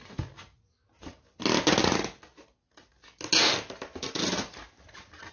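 Packing tape being pulled off its roll in several noisy strokes. The loudest come about one and a half and three and a half seconds in.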